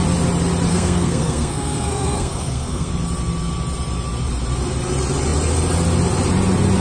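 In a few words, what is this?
bulldozer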